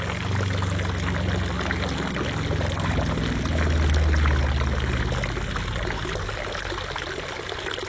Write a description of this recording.
Le bassin fontaine de la côte de Groisin, sauveur des cyclistes assoiffés. Construit en 1912 c'est l'année de la publication du "manifeste des bruits" par Luigi Russolo.